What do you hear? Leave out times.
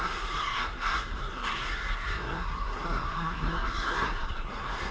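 Several large-scale RC trucks' small two-stroke gas engines, one of them a Losi 5ive-T's Zenoah G320, revving up and down as they drive the track, their rising and falling whines overlapping continuously.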